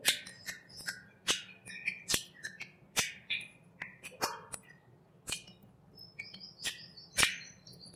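Close-up mouth eating sounds: irregular wet smacks and clicks of biting and chewing meat off a curried chicken leg piece with rice, cutting off abruptly near the end.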